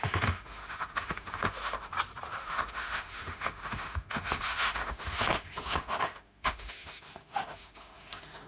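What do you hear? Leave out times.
Cardboard and paper inserts being handled: card sleeves and cards sliding and rubbing against each other, with small taps and clicks.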